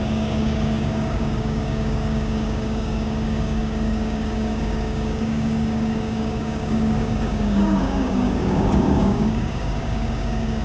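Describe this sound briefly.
A Freightliner M2 rollback tow truck's engine running with the bed hydraulics working as the Jerr-Dan bed is tilted and slid back.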